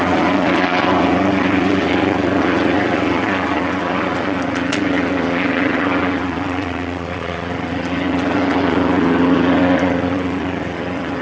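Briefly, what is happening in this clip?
Small light helicopter flying low overhead: a steady engine drone with a rapid rotor chop.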